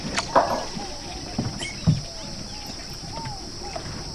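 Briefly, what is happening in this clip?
Milk and other liquids poured from small measuring cups into a glass mixing bowl of yogurt and egg, with a few light clinks of cup against glass, over a steady high-pitched hiss.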